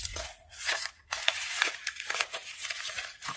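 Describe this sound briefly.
Thin newspaper-print collage paper rustling as it is handled, and torn by hand with crackly ripping strokes, in several spells separated by short pauses.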